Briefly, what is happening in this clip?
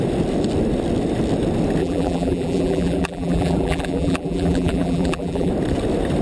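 Steady rushing noise of sliding down a groomed ski slope: the runners scraping over snow, mixed with wind on the microphone.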